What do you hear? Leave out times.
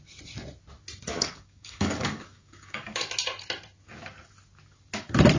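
Plastic clicks and knocks as the white lid of a Braun hand blender's chopper bowl is set on and the motor unit is fitted onto it. Irregular separate knocks with short gaps.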